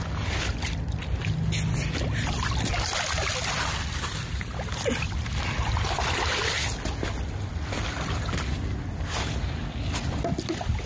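Small waves lapping and sloshing at the edge of shallow lake water, swelling twice, over a steady low rumble; a few sharp clicks near the end.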